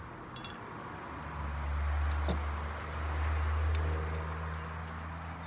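Light metallic clicks of open-end wrenches working on a hydraulic hose JIC fitting and quick coupler as it is tightened. Under them is a low hum that swells about one and a half seconds in and is loudest through the middle.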